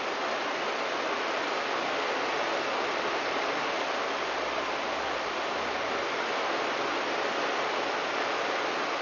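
Steady, even hiss with no other sound.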